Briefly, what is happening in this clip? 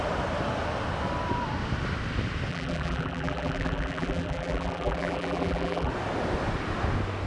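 Ocean surf breaking and washing on a sandy beach, a steady rushing noise, with wind buffeting the microphone on and off.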